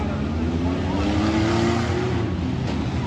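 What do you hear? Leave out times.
Several demolition-derby minivan engines running hard together, revving up and down.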